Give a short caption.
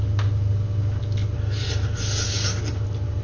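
Eating noodles with a fork: slurping and breathing in short noisy bursts.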